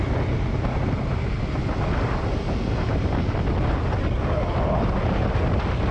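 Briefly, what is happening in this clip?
Suzuki motorcycle engine running steadily while riding at road speed, with heavy wind rush on the microphone.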